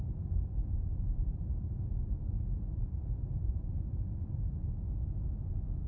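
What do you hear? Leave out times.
Steady low road and tyre rumble heard inside the cabin of a Tesla Model S 85D cruising at 60 mph.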